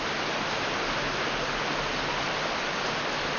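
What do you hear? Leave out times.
Susquehanna River floodwater rushing and churning through a flooded street.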